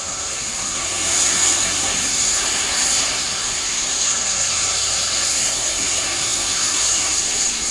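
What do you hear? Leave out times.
Radio-controlled model helicopter flying, its rotor blades and motor making a steady high whine.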